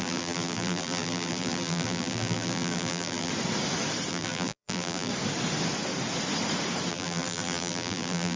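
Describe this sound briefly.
Loaded goods train of tarpaulin-covered wagons rolling past, a steady, loud rumble and rattle of wheels on rail.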